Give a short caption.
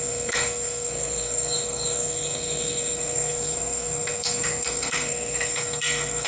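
Scattered light clicks and taps of small metal engine parts being handled and fitted back onto a Lawn-Boy mower engine, over a steady hum and a faint high whine.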